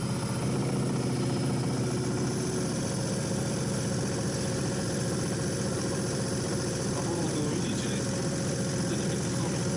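Diesel injection-pump test bench running a common-rail high-pressure fuel pump: a steady, loud mechanical drone with a fast even pulse, its note shifting slightly about two and a half seconds in.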